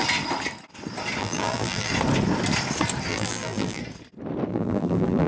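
Belgian draft horse's hooves clip-clopping as it trots pulling a cart, with many short strikes over a dense background noise. The sound drops out briefly about a second in and again just past four seconds.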